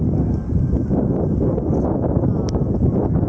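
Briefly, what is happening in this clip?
Low-flying jet airliner passing overhead.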